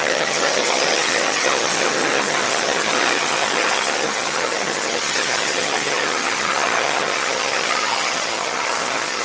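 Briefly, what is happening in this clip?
Steam locomotives, class 52 no. 52 3879 and class 65 no. 65 018, running past in steam: hissing steam and the clatter of wheels on the rails.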